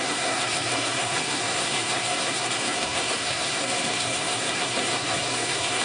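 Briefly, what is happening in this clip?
Metal lathe running steadily while taking a very light cut on a part in its chuck: an even mechanical whir with several steady tones from the headstock gearing.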